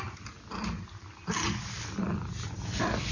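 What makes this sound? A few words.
kitten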